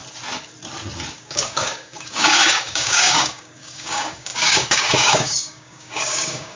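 Hands mixing sliced onion rings and fish pieces in a stainless steel pot: wet rustling and rubbing in several bursts.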